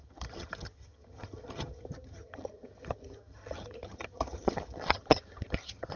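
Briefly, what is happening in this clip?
Irregular clicks, taps and knocks, several close together.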